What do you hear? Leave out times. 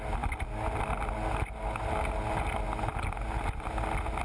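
Sea-Doo personal watercraft running at speed: a steady engine drone under the rush of water and spray along the hull, heard from a camera mounted on the craft's nose.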